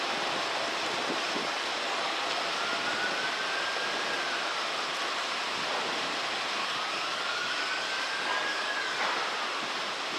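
Class 325 Royal Mail electric multiple unit running slowly past along the platform: a steady rush of wheels and running gear, with a whine that climbs slowly in pitch and then falls away, twice, rising again near the end.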